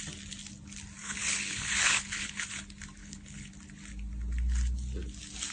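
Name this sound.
handling noise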